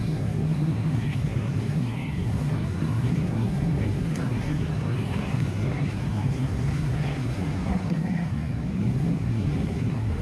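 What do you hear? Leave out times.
Many motorbike engines running together in a traffic jam, making a loud, steady hum, with crowd chatter over it.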